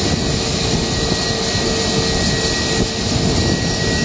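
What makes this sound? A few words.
jet engine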